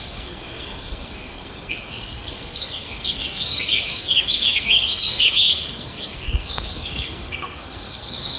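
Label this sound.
bird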